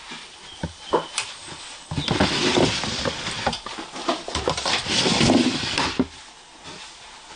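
Plastic snake-rack tubs being handled: a few light knocks, then two spells of scraping and rustling.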